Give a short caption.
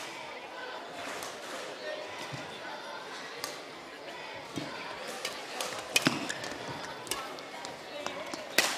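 Sounds of a badminton match in an arena hall.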